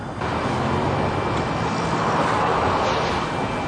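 Road traffic outdoors: a vehicle passing close by, its tyre and engine noise swelling to a peak a couple of seconds in and then easing off.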